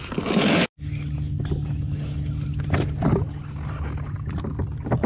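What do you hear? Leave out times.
Irregular knocks and splashy, hissing noise on a personal watercraft.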